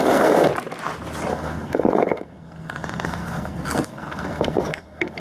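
Handling noises from parts and packaging: rustling and scraping, a sharp knock about one and a half seconds in, and a few light clicks and taps near the end.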